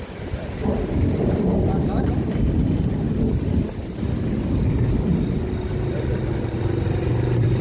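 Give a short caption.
A large wooden cabinet being tipped upright and shifted by hand.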